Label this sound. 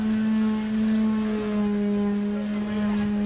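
drone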